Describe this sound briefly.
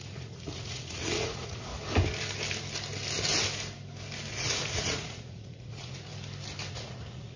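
Cardboard box and plastic packaging being handled and unpacked: rustling and crinkling in bursts.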